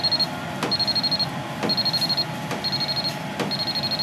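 T Hotbox PDR induction dent-repair unit beeping in a repeating pattern, a high beep about half a second long roughly once a second, while it runs a heating cycle on the panel. A few short clicks come between the beeps.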